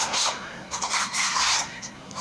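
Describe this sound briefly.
Chalk rubbed flat across black paper, a faint scratchy rubbing in a few short strokes with brief pauses between them.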